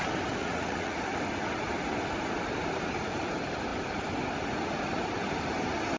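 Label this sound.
surf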